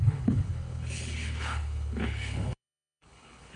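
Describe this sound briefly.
A soaked goat hide being hand-stitched onto a dried gourd with a needle and dental floss: a few sharp, scratchy strokes as the floss is pulled tight through the hide, with soft handling of the hide and gourd.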